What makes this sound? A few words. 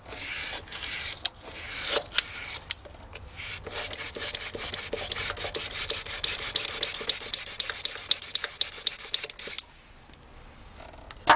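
wire brush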